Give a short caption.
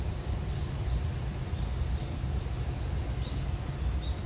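Outdoor ambience: a steady low rumble with about half a dozen faint, short bird chirps scattered through it.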